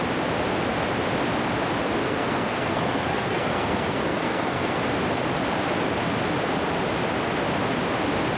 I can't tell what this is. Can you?
A mid-sized waterfall in Western Sweden in summer with a lot of water.
Recorded with a Sony DV-camera and a Sony stereo microphone ECM-MS907
Waterfall, Field-recording, Nature, Water